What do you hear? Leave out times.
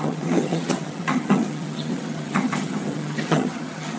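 Overhead rope-and-pulley hoist being hauled.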